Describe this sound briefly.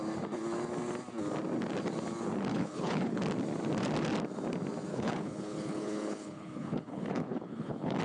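Dirt bike engine running and revving while riding, its pitch climbing and dropping back again and again as the throttle opens and the gears change. Heavy wind buffeting on the moving phone's microphone sits over it.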